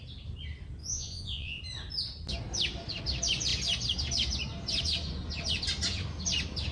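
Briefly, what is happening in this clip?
Birds chirping: scattered short high chirps.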